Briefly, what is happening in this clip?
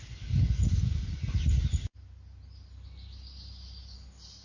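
Outdoor ambience on a phone microphone: irregular low rumbling gusts of wind on the microphone, with faint high ticks.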